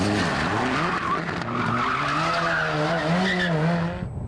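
Rally car engine revving hard, its pitch climbing and dropping several times through gear changes, with tyres scrabbling on loose gravel as the car slides. The sound drops away abruptly near the end.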